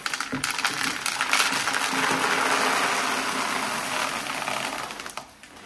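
Dry breakfast cereal poured from a plastic bag into a clear plastic storage canister: a steady rattling rush of many small pieces hitting plastic, building and then tapering off about four and a half seconds in.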